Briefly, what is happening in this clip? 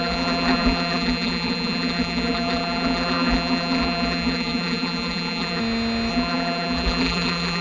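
Small electric motor and propeller of a HobbyZone Champ RC plane running at a steady buzzing drone, with wind rush, picked up close by the keychain camera mounted on the plane.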